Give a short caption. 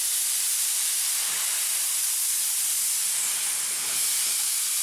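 BR 50 steam locomotive venting steam from its cylinder drain cocks.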